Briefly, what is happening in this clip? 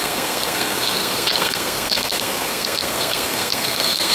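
Hands handling a card model-boat cabin and a clear plastic sheet while glazing its windows: scattered light clicks, taps and crinkles of plastic and card, some sharper snaps, with no steady sound.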